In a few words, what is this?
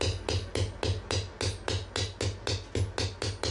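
hammer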